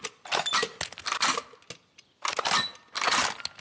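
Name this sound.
rifle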